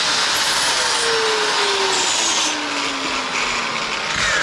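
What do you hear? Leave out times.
Electric grinder grinding the edges of a steel fender patch piece to fit. The motor runs up to speed.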